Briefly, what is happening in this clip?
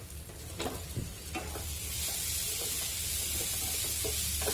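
Pull-cord manual vegetable chopper chopping tomato.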